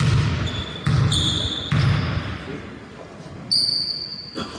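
A basketball being dribbled three times on a hardwood gym floor, each bounce a sharp echoing thud about a second apart, as a free-throw shooter readies a shot. A couple of short high squeaks follow, one near the middle and one later on.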